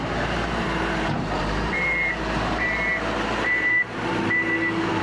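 Komatsu WA200 wheel loader's diesel engine running, and about two seconds in its reversing alarm starts beeping, a little faster than once a second.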